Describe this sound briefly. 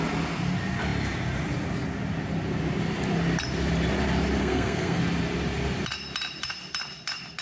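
A steady low rumble runs for most of the time.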